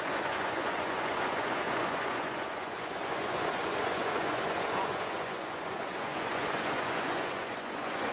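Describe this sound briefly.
Waterfall rushing: a steady noise of falling water that swells and eases slightly in strength.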